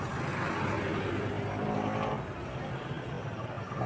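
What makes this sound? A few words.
traffic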